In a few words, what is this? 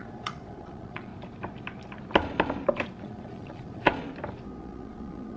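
egg cracking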